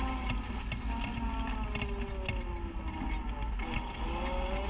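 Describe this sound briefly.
Side-by-side UTV engine running under way on a dirt trail, its pitch rising and falling with the throttle.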